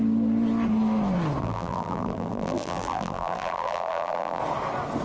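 Hill-climb race car's engine held high for about a second, then falling in pitch as the car slows. Its tyres then squeal for about three seconds as it slides through a hairpin.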